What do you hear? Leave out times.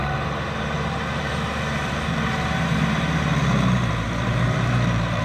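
Kubota M5040 tractor's diesel engine running steadily as the tractor drives through mud, growing steadily louder as it approaches.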